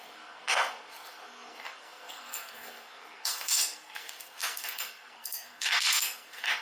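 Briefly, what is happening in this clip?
Small metal parts of a disassembled pneumatic nailer clinking and scraping against each other and the workbench as they are picked up by hand: about a dozen sharp clinks at uneven intervals.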